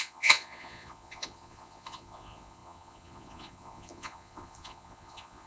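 Carbonated drink can of Monster Energy Cuba Libre cracked open: two sharp pop-and-fizz bursts in quick succession right at the start. After that, faint scattered mouth clicks and swallows as it is sipped.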